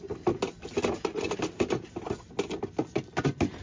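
Plastic food storage container and its sliding lid being handled: a run of irregular clicks and knocks, the loudest about three and a half seconds in.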